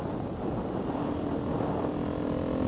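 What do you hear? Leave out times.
KTM 350 EXC enduro motorcycle's single-cylinder engine running while riding, its pitch rising and falling repeatedly as the throttle is worked, with wind noise on the helmet-mounted microphone.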